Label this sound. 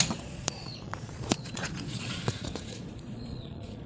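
ratchet wrench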